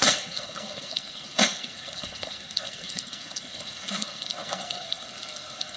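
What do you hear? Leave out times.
Short splashes and pours of water against a quiet background.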